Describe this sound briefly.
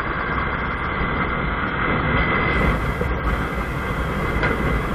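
Honda CBF 125's single-cylinder four-stroke engine running under way, under a steady rush of road and wind noise.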